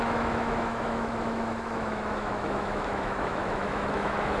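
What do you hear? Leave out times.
Motor and propeller of a small FPV flying wing in flight, heard through its onboard action camera: a steady whine mixed with heavy wind rush.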